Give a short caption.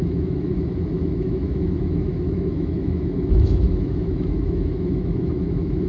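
Jet airliner taxiing, heard inside the cabin: a steady rumble of the engines at low taxi power and the rolling gear.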